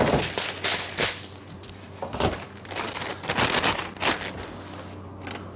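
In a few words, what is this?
piping bag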